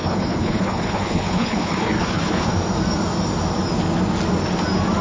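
F450 quadcopter hovering low, fitted with more powerful brushless motors; its motors and propellers make a steady buzz.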